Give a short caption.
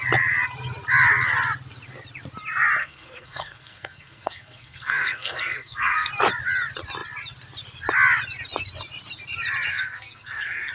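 Crows cawing, faint, a dozen or so separate caws.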